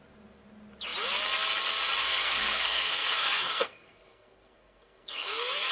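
Electric drill with a thin bit boring small holes through a plastic carp feeder, run in two bursts: it starts about a second in, spinning up with a rising whine, runs about three seconds and stops, then starts again the same way near the end. The holes go through quickly.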